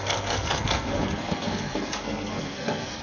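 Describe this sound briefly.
Automatic multicore cable stripping and crimping machine running through its cycles.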